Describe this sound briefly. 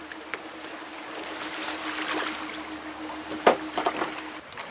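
A sailing yacht under way: wind blowing across the microphone and water rushing along the hull.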